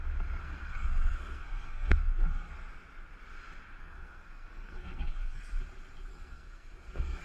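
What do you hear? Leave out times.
Wind buffeting the microphone of a helmet-mounted action camera as the wearer skates, with the hiss of skate blades on ice.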